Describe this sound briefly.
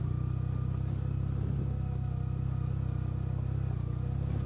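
Yamaha TDM 850 parallel-twin motorcycle engine running steadily at low speed.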